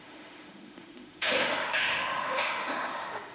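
Two sharp knocks about half a second apart, about a second in, each followed by a hiss that fades away over about two seconds.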